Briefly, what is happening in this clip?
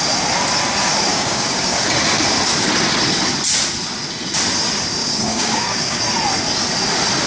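Fanuc 420iF palletizing robot working through its stacking cycle.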